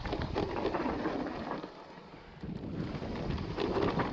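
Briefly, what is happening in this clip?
Wind buffeting the action-camera microphone during a mountain-bike descent on an Orbea Wild FS electric mountain bike, with many short rattles and knocks from the tyres and bike over rough ground.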